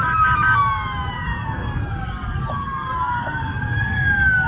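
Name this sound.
siren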